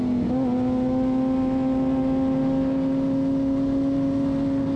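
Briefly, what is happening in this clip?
Suzuki GSX-R600 sportbike's inline-four engine idling.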